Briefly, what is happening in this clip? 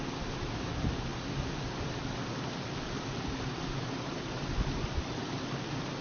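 Small creek waterfall rushing steadily, an even hiss of falling water.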